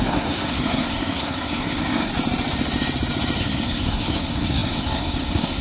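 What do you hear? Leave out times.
Homemade engine-driven circular sawmill running steadily, with a higher whine that comes and goes over the steady engine note.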